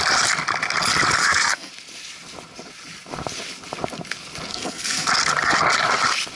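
Twigs and brushy conifer branches rasping and rustling against the camera as a hiker forces through dense undergrowth. There are two loud bursts, about two seconds long near the start and a shorter one about five and a half seconds in, with faint twig crackles and footfalls between them.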